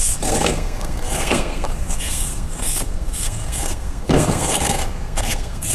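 A paintbrush spreading white glue thinned with water across a cardboard plate: repeated short, scratchy brush strokes.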